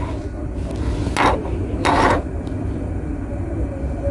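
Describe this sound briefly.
Handling noise: three short rubbing knocks as the recording phone is moved by hand.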